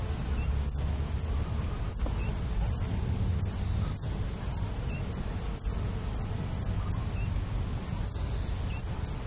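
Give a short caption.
Garden ambience.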